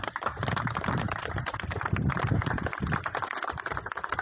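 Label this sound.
crowd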